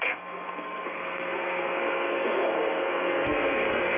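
Steady hiss with a faint hum from an open voice-communications link, slowly growing louder after the last spoken word ends.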